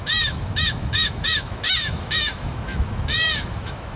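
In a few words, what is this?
fox whistle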